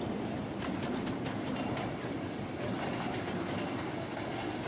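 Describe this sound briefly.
A Japanese level-crossing alarm bell rings as a Kintetsu Osaka Line electric train runs past, its wheels clattering over the rail joints.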